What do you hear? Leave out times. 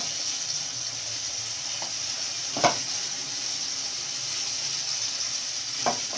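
Beaten egg sizzling as it sets in hot oil in a nonstick wok while a spatula stirs it, with an occasional click of the spatula against the pan.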